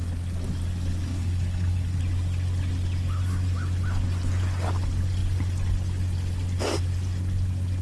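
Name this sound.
ambience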